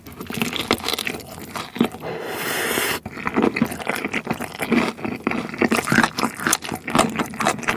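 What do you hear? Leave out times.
Close-miked biting into a balsamic-glazed fried chicken drumstick and chewing it: crunching of the fried coating with many small crackles and clicks.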